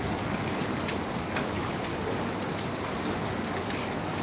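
Steady rain pattering on surfaces, with a few single drops ticking out close by.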